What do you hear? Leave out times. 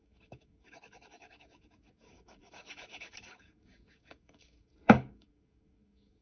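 Paper and card being handled and rubbed on a work surface in a few short spells, as a paper strip is glued.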